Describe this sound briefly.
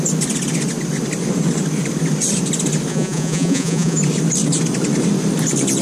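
Ruby-throated hummingbirds chattering in short runs of quick, high chips, several times, over a steady low hum.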